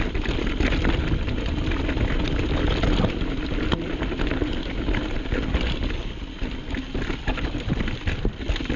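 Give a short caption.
Mountain bike ridden fast over a rough, rocky trail: constant clatter and rattling of the bike and its tyres hitting rock, over a steady rumble of wind on the microphone.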